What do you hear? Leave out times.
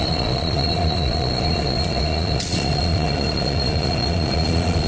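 Norfolk Southern diesel-electric locomotives rolling slowly past at close range.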